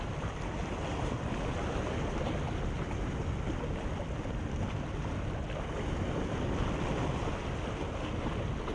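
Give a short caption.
Sea waves washing in on the shore.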